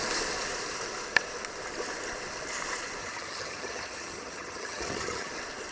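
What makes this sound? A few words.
white water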